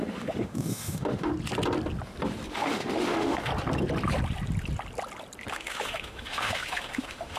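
A hooked brook trout thrashing and splashing at the water's surface beside an aluminium boat, with irregular sloshing and scattered sharp knocks.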